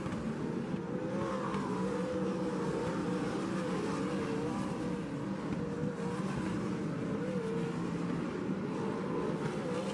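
Several winged sprint cars racing on a dirt oval, their V8 engines making a steady, continuous din, with individual engine notes rising and falling in pitch as cars power through the turns.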